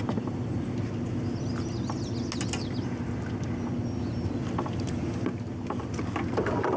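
A boat motor running with a steady low hum, over which come a few sharp clicks and knocks from handling a fish and tackle, with birds chirping faintly about two seconds in.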